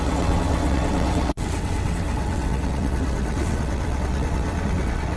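An engine running steadily. The sound drops out for an instant about one and a half seconds in, then the engine noise carries on.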